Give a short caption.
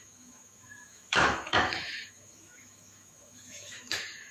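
Tableware being handled.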